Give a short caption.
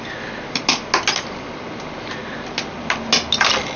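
Copper wire strands being snipped with wire cutters.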